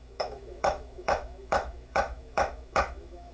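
Hammer striking a small metal piece on a wooden board: a light tap, then six sharp blows about two a second, each with a brief ring.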